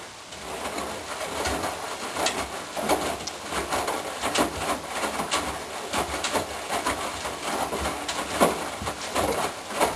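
Candy GrandO Plus front-loading washing machine drum tumbling a wet load of laundry in water: irregular swishing, sloshing and soft thumps of the clothes falling for about ten seconds. It then stops near the end, leaving only a faint steady hiss as the drum pauses before its next turn.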